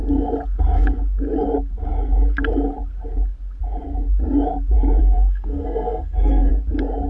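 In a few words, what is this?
water splashing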